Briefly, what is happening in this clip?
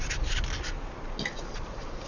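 Small plastic clicks and rubbing from a magnetic security camera being pulled off its plastic wall mount and the mount's swing-out arm being handled.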